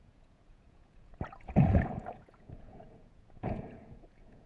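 Muffled underwater gurgling and knocks picked up by a submerged camera as the freediver moves, in two bursts: a louder one about one and a half seconds in and a shorter one near the end.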